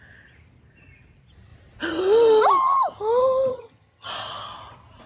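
Shocked wordless cries: a loud gasping cry about one and a half seconds in that jumps up in pitch, a second cry falling away, then a long breathy gasp.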